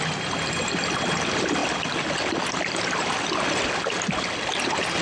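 Water churning and splashing in the prop wash behind a kayak driven by a small electric outboard motor: a steady gurgling wash with many small splashes.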